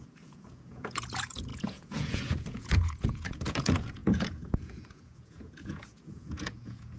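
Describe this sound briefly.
Irregular water splashes with knocks and rattles on a fishing kayak as a hooked fish is brought up to the boat.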